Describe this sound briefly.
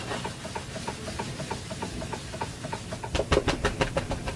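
A moist baby wipe being worked over wet acrylic paint on an art journal page.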